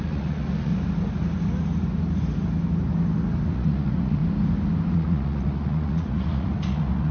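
Steady low mechanical drone, like an idling engine, with a few sharp metallic clicks near the end as the steel gate's lock is worked.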